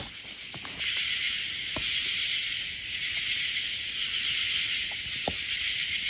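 Steady high-pitched chorus of night insects, with a few soft clicks and one sharper tick about five and a half seconds in.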